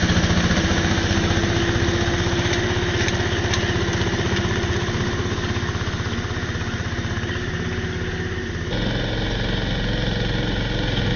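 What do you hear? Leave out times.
Homemade tank's engine running steadily.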